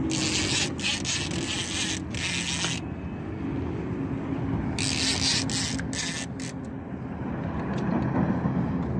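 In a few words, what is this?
fishing reel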